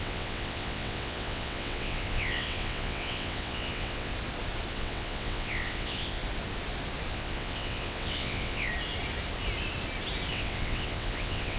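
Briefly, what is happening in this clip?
Forest ambience at dawn through a trail camera's microphone: a steady hiss with many short bird chirps and calls scattered throughout.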